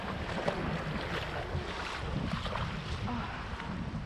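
Wind buffeting the microphone over the wash of shallow seawater lapping around someone standing in it.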